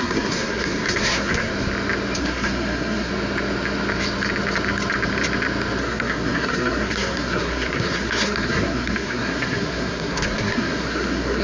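Electric oven running with a steady hum, with many faint scattered clicks and crackles over it.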